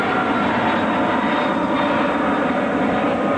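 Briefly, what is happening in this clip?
Boeing 747-400 climbing out after takeoff: a loud, steady jet roar from its four Rolls-Royce RB211 engines at takeoff power. A whine in the roar slowly falls in pitch as the aircraft passes.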